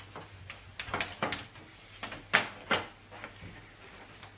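A cloth buffing a stainless steel gas hob in quick strokes, heard as a string of short swishes and light knocks over a faint low hum.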